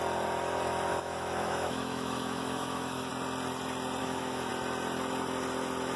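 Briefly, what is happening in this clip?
A Honda 200 cc single-cylinder engine runs steadily, driving a Comet APS 41 three-diaphragm pump that has just been fitted with new diaphragms.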